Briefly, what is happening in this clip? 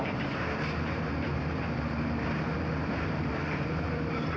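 Caterpillar 340F hydraulic excavator's Cat C9.3 diesel engine running steadily under load. Its steel bucket scrapes and drops brick and concrete rubble, giving a continual irregular clatter and knocking.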